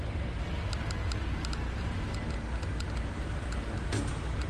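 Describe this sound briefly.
City traffic heard from a moving bicycle: a steady low rumble of wind and road noise.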